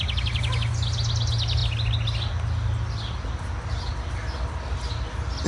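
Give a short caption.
A songbird singing fast high trills, a few runs of rapid repeated notes, over a steady low rumble.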